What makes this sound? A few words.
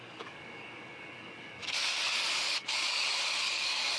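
drill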